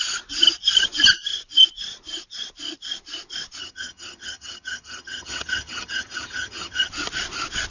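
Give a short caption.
Bow drill in use.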